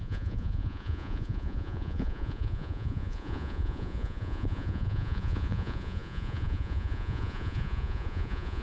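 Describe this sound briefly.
Wind buffeting an action camera's microphone as a mountain bike rolls along a hard-packed dirt trail, with tyre noise and scattered light clicks and rattles from the bike.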